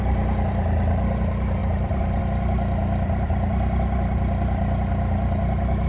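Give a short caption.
2012 Triumph Tiger 800's 799 cc inline three-cylinder engine idling steadily.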